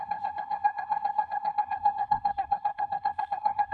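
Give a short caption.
Handheld cable locator receiver beeping: a short rising chirp.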